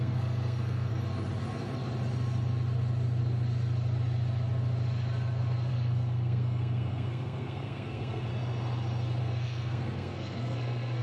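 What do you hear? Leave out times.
FGC class 254 diesel locomotive (No. 254.03) running along the line at a distance. Its engine makes a steady low drone over general rail noise.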